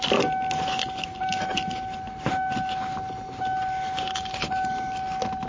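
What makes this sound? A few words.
warning chime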